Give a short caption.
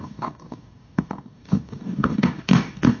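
Irregular knocks, taps and rustles of toys and hands being handled on a hard floor.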